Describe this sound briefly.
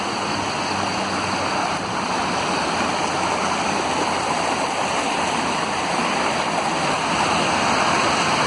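Shallow stream running over rocks.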